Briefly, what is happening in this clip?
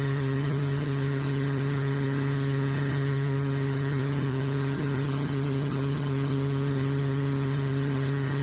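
Jewellery bangle-cutting machine running steadily, its motor and spindle giving a constant hum with a whir, with a gold bangle spinning on the chuck.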